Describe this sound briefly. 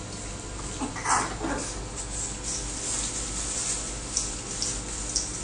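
Small dogs moving about on a tiled floor: scattered light clicks and scuffles.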